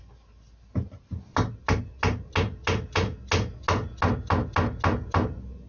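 Hammer striking a wooden block held against a shelf panel, knocking the joint together during assembly. About fifteen sharp knocks come nearly three a second, starting about half a second in, then a short pause and two more near the end.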